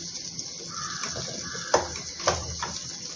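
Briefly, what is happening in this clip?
A spatula stirring and scraping a thick ridge gourd and potato curry in a kadai, with frequent clinks against the pan over a faint sizzle.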